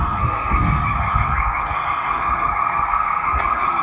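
Car alarm sounding, a fast, steady run of repeated rising chirps, set off by the earthquake shaking, with low rumbling noise underneath.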